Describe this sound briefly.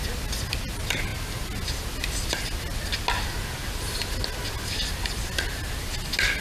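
Pickleball paddles striking a hard plastic pickleball during a rally: six sharp pops at uneven intervals.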